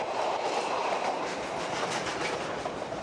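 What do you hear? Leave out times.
Container freight wagons rolling past at close range, with steady wheel-on-rail noise and repeated clicks of the wheels over the rail joints.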